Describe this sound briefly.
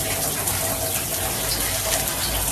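Ghee sizzling on a hot tawa under a paneer paratha as it is spread over the top with a spoon.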